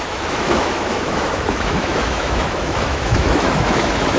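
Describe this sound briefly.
Water sloshing and splashing as elephants roll and wallow in a muddy waterhole, with wind noise on the microphone.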